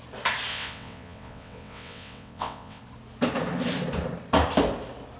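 Plastic-and-metal knocks and sliding rubs of an expandable closet rod-and-shelf tube being worked into its wall-mounted tube receiver. A few separate sharp knocks, then a scraping rub with more knocks near the end.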